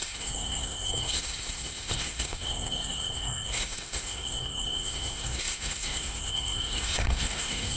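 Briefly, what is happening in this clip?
Night insects trilling steadily at two high pitches, breaking off now and then, over rustling of grass and brush and small handling clicks.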